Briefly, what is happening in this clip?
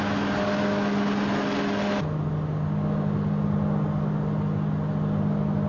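Forging-line machinery in a plant running with a steady low hum.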